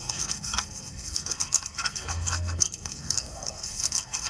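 A hand rubbing oil over butter paper pressed into a steel cake pan: an irregular crackling and scratching of paper under the fingers.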